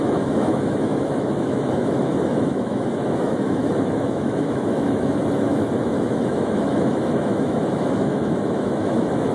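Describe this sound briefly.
A car cruising steadily at highway speed, with an unbroken rush of tyre and road noise and a low engine hum underneath.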